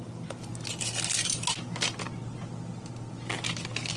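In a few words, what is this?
plastic bag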